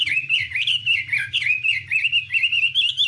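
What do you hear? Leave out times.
Chinese hwamei singing a long, unbroken stream of rapid, varied whistled notes that rise and fall, over a faint low steady hum.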